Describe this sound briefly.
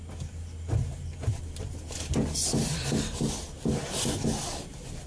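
Bumps and rustling from a person lying down and shifting on a truck cab's sleeper bunk, with the plastic sheet on the bunk crinkling, over a low steady hum.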